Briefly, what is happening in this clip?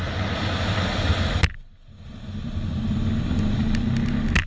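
Jet engine noise heard inside a fighter cockpit during an aircraft carrier catapult launch.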